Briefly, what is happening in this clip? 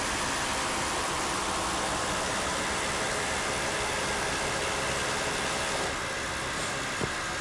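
Flex FX137A and Milwaukee 2853-20 cordless impact drivers hammering under load as they bore half-inch spade bits into wood: a dense, rapid impact rattle over the motor whine.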